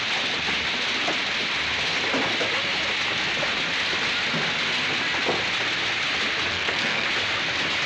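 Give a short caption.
Heavy hail mixed with rain pelting pavement, lawn and roofs: a loud, steady hiss.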